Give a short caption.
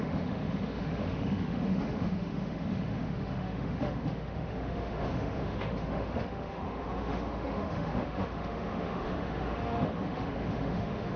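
Manyosen tram running along street track, heard from inside the car: a steady rumble of wheels on rail and running gear.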